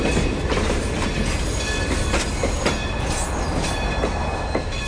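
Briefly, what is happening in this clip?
1924 Baldwin steam locomotive working with a freight train.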